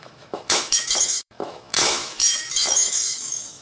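Hammer blows smashing a Motorola Razr flip phone on concrete: a sharp crack about a second in, then a second crack with a longer, high ringing clatter of breaking parts.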